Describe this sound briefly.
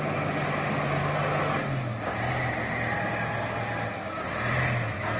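Diesel engine of a wheel loader running, its pitch going up and down as it is throttled.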